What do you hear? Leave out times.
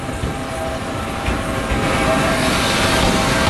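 Ohmi Railway Type 220 electric train passing close by: wheels clicking over rail joints over a steady whine.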